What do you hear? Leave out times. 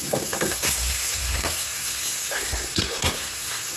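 Carrots, onions, tomato and egg sizzling in a non-stick frying pan while a plastic spatula stirs them, scraping and tapping the pan.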